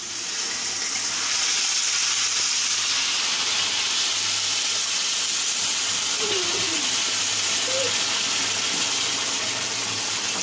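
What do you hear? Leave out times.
Cold water poured cup by cup into a hot pan of fried rice and spice masala, hissing and sizzling as it hits.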